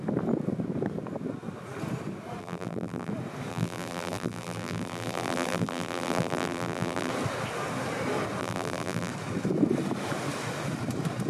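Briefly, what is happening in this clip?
Outdoor city ambience: a steady rush of wind on the microphone mixed with traffic noise, with voices of passers-by now and then.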